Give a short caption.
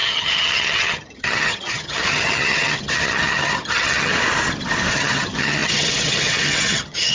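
Wood lathe spinning a large wooden blank while a turning tool cuts it: a steady, noisy, high-pitched screech with held tones that repeatedly slide downward in pitch, broken by several brief dropouts.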